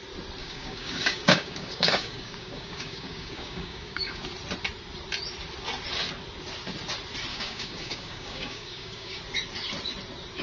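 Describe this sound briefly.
Hand food-preparation sounds: scattered light taps, clicks and scrapes of a knife and spoon against dishes as ingredients are handled and salt is sprinkled over fish in a plastic bowl.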